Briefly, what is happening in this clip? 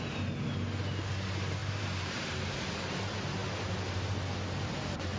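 Boat engine running steadily, heard on board a small boat at sea.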